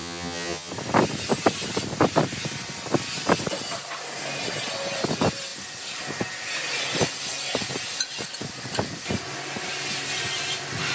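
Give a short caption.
A tool scraping and cutting into hardwood with an uneven rasping noise.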